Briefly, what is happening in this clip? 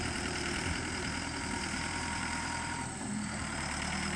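Mustang 2109 skid-steer loader's diesel engine running steadily as the machine drives and turns.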